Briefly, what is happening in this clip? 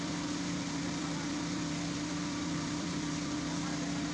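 A small engine running steadily at a constant speed, a continuous even drone.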